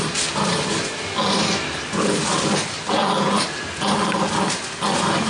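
Puppy growling in play while biting and tugging at a plush toy, in short bursts about once a second.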